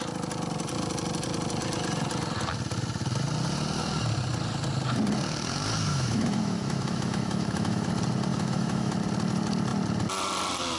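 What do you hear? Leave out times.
Dirt bike engine running under way, revving up and down again and again as the throttle is opened and closed.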